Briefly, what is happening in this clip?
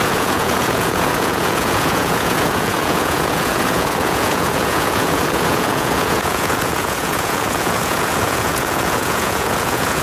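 Heavy rain falling steadily, splashing on wet paved ground and puddles.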